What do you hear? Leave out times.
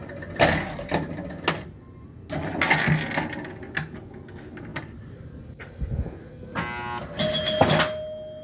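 Gottlieb Cleopatra pinball machine in play: a fast run of sharp clicks and knocks from the ball, bumpers, flippers and switches.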